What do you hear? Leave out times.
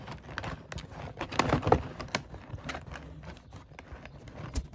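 Handling noise from a phone on a stand being adjusted close to the microphone: irregular clicks, knocks and rustling.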